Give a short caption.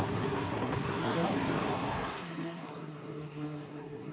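A gasser drag car's engine.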